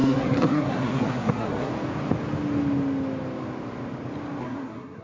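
Aston Martin DB11 V8's 4.0-litre twin-turbo V8 running at a fairly steady pitch, with two short sharp cracks in the middle, fading out near the end.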